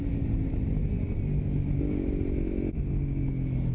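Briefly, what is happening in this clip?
Suzuki GSX-R125's single-cylinder four-stroke engine running through a WR'S aftermarket muffler while the bike climbs a mountain road.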